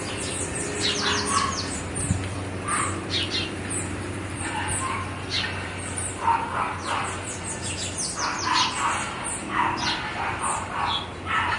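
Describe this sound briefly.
Small songbirds chirping: irregular runs of short, high chirps, many sweeping downward, with fainter lower calls in between.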